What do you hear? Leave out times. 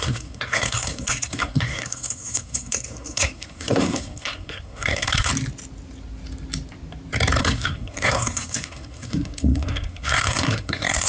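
Dry bars of soap being cut.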